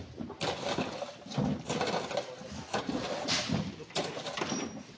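A series of sharp strikes of a hand tool on rock, roughly one a second, as rock is broken up.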